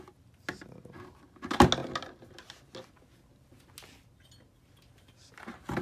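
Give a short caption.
Hard plastic buckets being handled and set down on a wooden table: a few scattered knocks and clunks.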